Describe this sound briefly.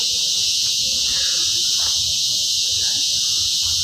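Steady, high-pitched insect chorus filling the air without a break.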